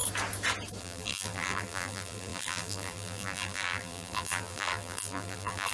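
Small precision screwdriver turning and scraping in the screws of a WD Blue 2.5-inch laptop hard drive's metal cover: a string of short, irregular ticks and scratches over a steady low hum.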